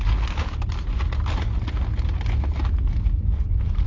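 Cardboard fast-food boxes and a paper bag being handled, with irregular crinkling, tapping and crackling, over a steady low rumble inside a car.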